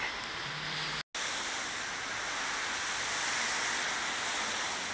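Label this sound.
traffic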